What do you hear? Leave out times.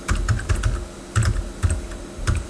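Typing on a computer keyboard: irregular key clicks.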